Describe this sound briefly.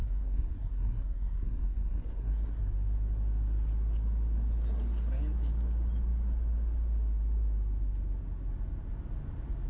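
Troller 4x4's engine and road noise heard from inside the cabin while driving through town.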